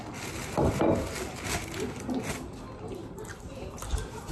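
Eating and tableware handling at a meal of boiled shrimp: two sharp knocks close together about a second in, then quieter scattered clicks and rustles.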